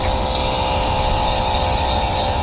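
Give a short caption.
Radio-controlled model gozzo's electric drive motor whining steadily.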